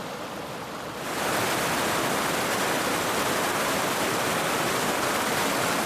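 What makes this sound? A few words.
river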